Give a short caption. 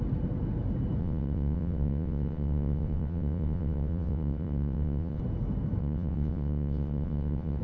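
Boeing 737-800 cabin noise heard at a window seat by the wing: the steady rumble of the CFM56 turbofans and the airflow on the approach to landing.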